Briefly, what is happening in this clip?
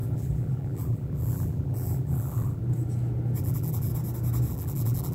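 Derwent Graphitint pencil scratching back and forth on paper, shading in a swatch.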